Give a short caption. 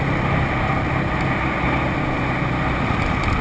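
Four-wheeler (ATV) engine running under way on a dirt trail.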